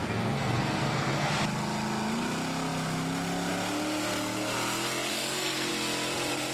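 Lifted full-size van's engine running at high revs as it drives through deep mud. The pitch climbs about two seconds in, then holds steady.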